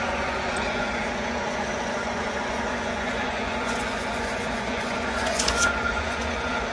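Steady low mechanical drone of idling truck engines, with a faint thin tone over it and a short high clatter about five and a half seconds in.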